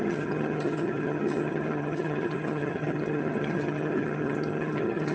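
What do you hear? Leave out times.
Gas stove burner running steadily under a frying pan of oil as it heats, an even rumble with a faint hum and no sizzling yet.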